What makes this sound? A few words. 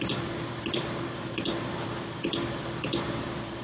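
computer mouse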